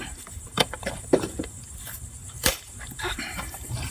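Plastic air filter box cover being pressed and snapped into its clips by hand: a few light clicks and handling noises, then one sharp snap about two and a half seconds in.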